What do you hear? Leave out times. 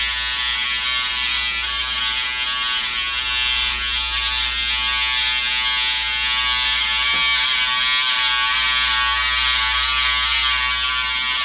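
Electric hair clippers buzzing steadily as they cut a man's close-cropped hair.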